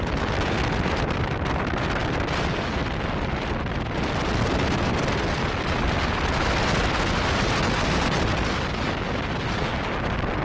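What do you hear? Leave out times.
Steady wind rushing over the microphone of a camera mounted on the outside of a moving car, mixed with road noise.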